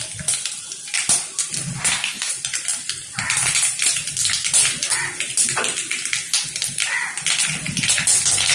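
Mustard seeds, cumin seeds and a broken dried red chilli crackling in hot mustard oil in a kadai, the spluttering of a tadka: many irregular sharp pops, several a second.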